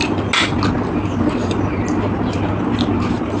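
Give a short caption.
Sharp clicks of river snail shells being handled and picked at with a small stick.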